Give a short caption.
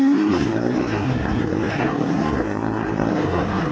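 KTM dirt bike engine racing on an arenacross track, its pitch rising and falling over and over with throttle and gear changes, with other riders' motocross bikes running close by.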